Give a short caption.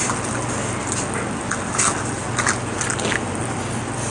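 Someone chewing ice, a few scattered crunches and clicks over a steady low hum.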